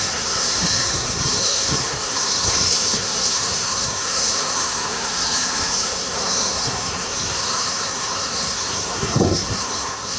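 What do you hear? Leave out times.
Front driver-side wheel of a Nissan Altima coupe rolling slowly with a steady metallic squeal and scrape, over tyre noise and occasional thumps. The owner traced it to the brake rotor's heat shield rubbing on the rotor after a new wheel hub was fitted.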